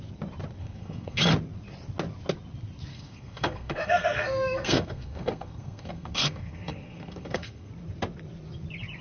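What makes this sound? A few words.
rooster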